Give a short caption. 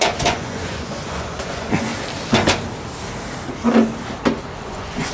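Scattered knocks, clicks and scrapes of a heavy squared timber (cant) being shifted and set on a metal log table.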